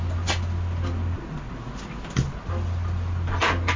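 Playing cards being dealt and flipped onto a felt blackjack table: a few short snaps and slides, the loudest about three and a half seconds in. A low hum cuts in and out underneath.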